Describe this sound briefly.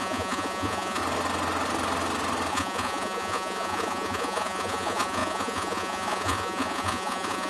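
Super 8 film projector running: the steady mechanical whirr and clatter of its film transport and motor, with a low hum, unchanging throughout.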